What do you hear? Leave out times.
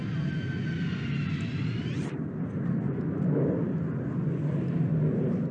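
Steady traffic rumble on a city street.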